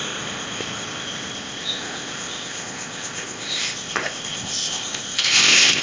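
Crickets chirping steadily. Near the end there is a metallic rattle with a few sharp clinks from a collapsible iron lattice gate being handled.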